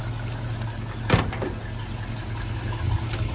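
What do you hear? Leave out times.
1964 Chevrolet short-bed pickup's engine idling steadily.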